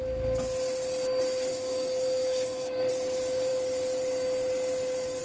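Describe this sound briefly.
A bowl gouge cutting the outside of a spinning green spalted-ash bowl on a wood lathe: a continuous scraping hiss as the wet wood peels off in long shavings.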